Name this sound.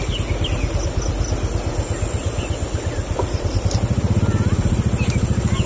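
engine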